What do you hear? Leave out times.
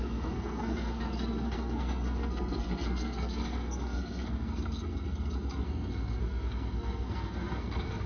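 Komatsu D31PX bulldozer's diesel engine running under load, a heavy low drone with scattered clanks and clicks from the machine at work.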